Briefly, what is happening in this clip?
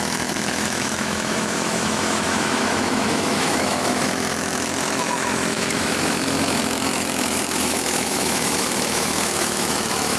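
Several racing go-kart engines running together at speed, a steady layered drone whose pitches shift slightly as the karts throttle around the track.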